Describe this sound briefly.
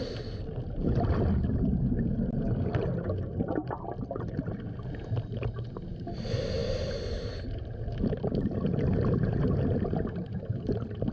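Scuba diver breathing through a regulator underwater.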